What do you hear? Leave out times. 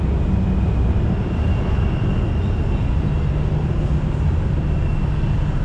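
Busy city road traffic: car and taxi engines running and idling in a steady low rumble.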